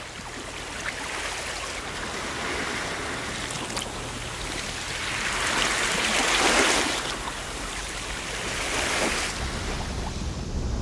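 Sea waves washing in: a hiss of surf that swells to its loudest a little past the middle and falls away, with a low rumble coming up near the end.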